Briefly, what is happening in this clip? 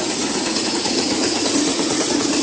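Tube mill forming and seam-welding DN300 thin-wall pipe.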